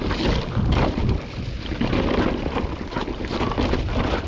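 Wind buffeting the microphone during a mountain bike ride, with irregular knocks and clatter from the bike going over rough ground.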